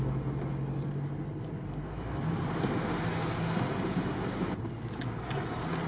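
Cabin noise of a Jeep Wrangler driving slowly on a wet, muddy dirt track: a steady low engine hum under tyre, road and wind noise, with a few faint clicks.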